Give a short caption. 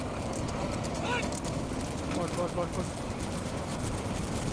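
Steady rumble of a vehicle driving along the road with wind on the microphone.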